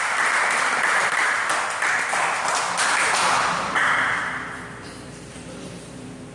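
Spectators applauding after a rally in a table tennis match, a dense patter of claps that dies away about four and a half seconds in.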